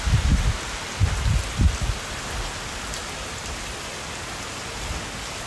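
Heavy hurricane rain falling steadily on a street and nearby surfaces as a constant hiss. Gusts of wind buffet the microphone a few times in the first two seconds.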